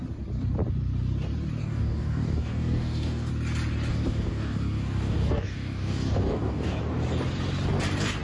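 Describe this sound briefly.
Motorcycle engine running steadily at low speed, with wind noise on the microphone.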